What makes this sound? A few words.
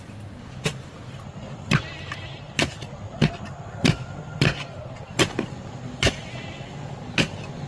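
chopping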